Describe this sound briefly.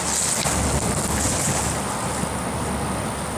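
Outdoor pondside ambience: a steady high-pitched insect drone, with light rustling and two short sharp clicks.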